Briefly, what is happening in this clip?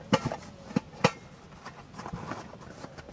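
Metal clinks and knocks of a stainless steel coffee percolator's basket and lid being handled.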